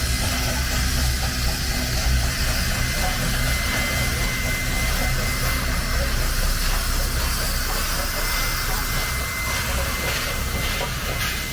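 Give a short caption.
5900-class 2-8-2 steam locomotive 5917 working a train past at low speed, with a steady hiss of steam.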